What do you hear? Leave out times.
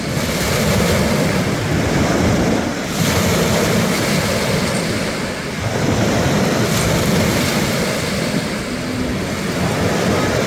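Small ocean waves washing onto the beach.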